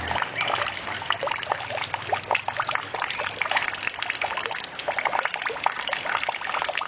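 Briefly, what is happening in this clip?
Mountain spring water running steadily over rocks, a dense, unbroken sound of many small splashes.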